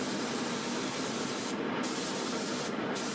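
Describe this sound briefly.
Compressed-air gravity-feed spray gun spraying paint in a steady hiss.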